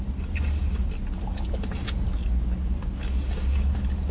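A person chewing a mouthful of chicken wrap, with many small wet clicks of the mouth, over a steady low rumble.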